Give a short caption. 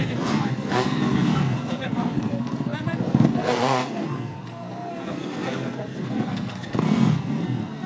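Off-road motorcycle engines revving up and down in bursts as riders work their bikes over large log obstacles, heard over crowd chatter.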